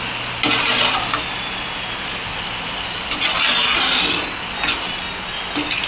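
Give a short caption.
Ladle stirring and scraping through coconut-milk curry gravy in a pot.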